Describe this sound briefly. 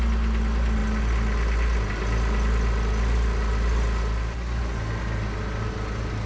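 Porsche 911 GT3 RS (997.1) 3.6-litre Mezger flat-six cold start.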